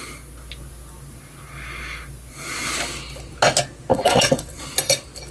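Small metal clicks and clinks as a grounding strap's alligator clip is handled against the back of a soldering station to fasten it to a screw. After a quiet rustling start there is one sharp click a little over halfway through, then a quick cluster of clinks and a couple more light ticks.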